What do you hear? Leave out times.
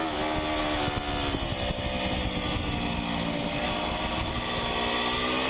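2004 Kawasaki ZX-10R's inline-four engine at full track pace, revs climbing hard and falling back several times as the rider accelerates, shifts and brakes for corners.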